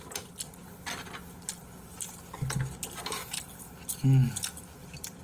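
Eating at a table: scattered clicks and taps of utensils against food containers, with some chewing. A short vocal sound comes faintly about two and a half seconds in and louder about four seconds in.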